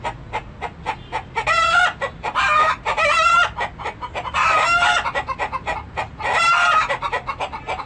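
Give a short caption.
Chickens clucking and calling over and over, in short runs of calls with brief pauses between them.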